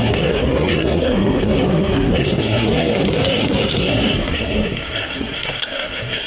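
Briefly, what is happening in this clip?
Mountain bike ridden fast over a dirt forest trail: wind buffeting the camera microphone over the rumble of the tyres.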